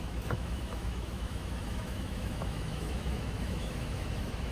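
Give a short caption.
Street traffic.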